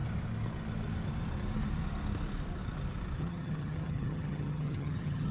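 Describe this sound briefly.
Street traffic.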